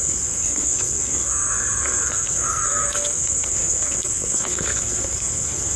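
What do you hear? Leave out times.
Steady, high-pitched chorus of insects such as crickets, running without a break.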